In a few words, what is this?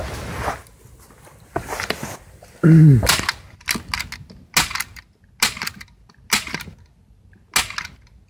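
staple gun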